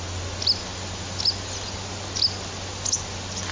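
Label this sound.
songbird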